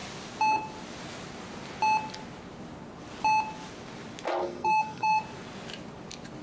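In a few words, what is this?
patient monitor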